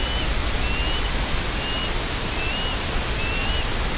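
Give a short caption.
Loud, steady hiss of static from an outdoor nest-cam microphone.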